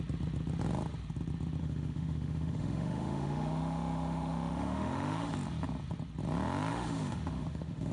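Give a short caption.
Hyosung GT250R's 250 cc V-twin idling through a newly fitted aftermarket slip-on exhaust.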